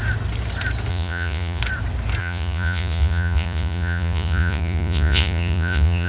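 A car alarm sounding the horn in short, even honks about twice a second among burning cars. Sharp pops and cracks from the fire come through over a steady low rumble of flames and wind.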